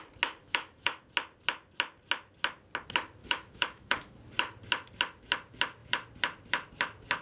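Kitchen knife slicing a raw potato into thin rounds on a wooden cutting board, the blade knocking the board in a steady rhythm of about four strokes a second.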